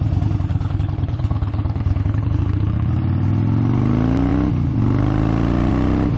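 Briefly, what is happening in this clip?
Harley-Davidson V-twin motorcycle engine pulling away and accelerating through the gears, heard from the rider's seat.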